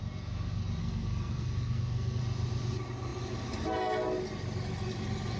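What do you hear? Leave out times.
CSX freight train's diesel locomotives passing close by, their engines making a heavy steady rumble.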